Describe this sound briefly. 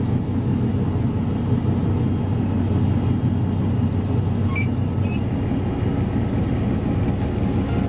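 Airport apron bus engine running, heard from inside the driver's cab.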